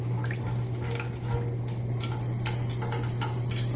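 Whole spices (cumin seeds, cardamom pods and cloves) crackling in hot oil in a wok, with scattered small pops and ticks as a spatula stirs them. A steady low hum runs underneath.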